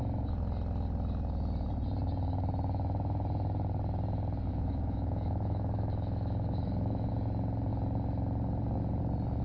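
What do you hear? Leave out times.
Harley-Davidson Low Rider S's Milwaukee-Eight 114 V-twin, fitted with an S&S 475 cam, running under way on the road.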